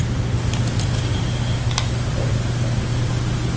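A few faint, scattered clicks of computer mouse and keyboard use in the first half, over a steady low hum.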